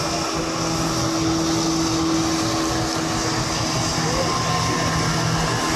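Boat engine running with a steady drone, a constant low hum over a wash of noise.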